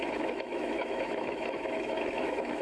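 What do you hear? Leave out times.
Hay rake rattling steadily as it is towed through the field, its metal tine bars turning and sweeping cut hay.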